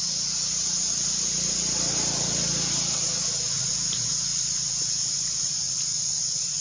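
Steady, high-pitched insect chorus from the surrounding forest, with a low hum underneath that swells and fades around the middle.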